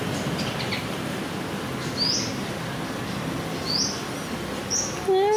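A bird chirping: three short, high chirps that sweep upward, a second or two apart. Near the end a much louder drawn-out call, slightly rising in pitch, lasts just under a second.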